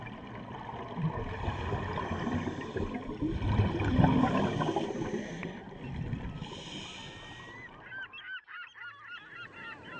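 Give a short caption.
Underwater scuba sound: a steady rumble of regulator breathing.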